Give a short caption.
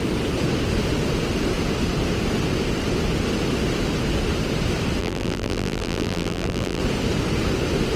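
Whitewater river rapids rushing over rocks, a loud, steady, deep rush of water with no breaks.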